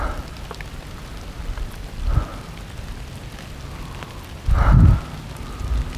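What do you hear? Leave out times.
Rain falling steadily on a mountain bike ride along a wet trail, with scattered sharp drop clicks.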